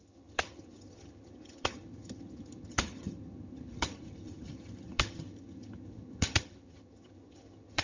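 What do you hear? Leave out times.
Bubble wrap popped by hand one bubble at a time.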